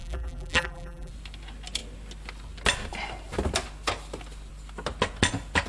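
Scattered metallic clicks and clinks from a drill bit being changed in the toothed chuck of an electric drill, with a few knocks as the drill is handled and set on the wooden bench, several in quick succession near the end. The drill motor is not running.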